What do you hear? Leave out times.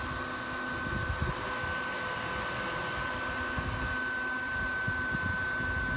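A Colorado BeeVac bee vacuum running steadily with a high motor whine, under irregular low rumbling.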